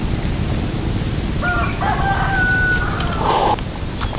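A rooster crowing once, for a little over a second, about two seconds in, over a steady low rumble. A short scrape and a sharp click follow near the end.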